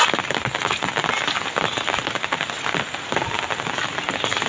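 Light rain pattering: many irregular drops ticking, with one sharper tick just after the start.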